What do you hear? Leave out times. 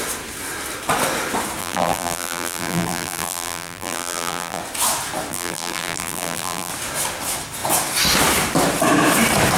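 Grappling scuffle on foam floor mats: feet shuffling and stamping irregularly.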